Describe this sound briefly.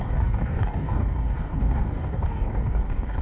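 Wind buffeting an action camera's microphone as a mountain bike rolls fast down a gravel dirt track, with tyre and frame rattle.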